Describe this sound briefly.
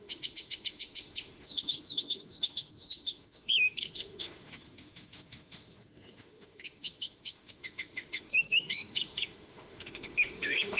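Chestnut-capped thrush (anis kembang, Zoothera interpres) singing.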